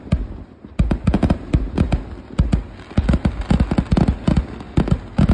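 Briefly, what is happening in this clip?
Fireworks display fired from the ground.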